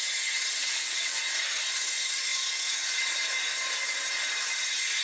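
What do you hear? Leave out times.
A miter saw cutting pine.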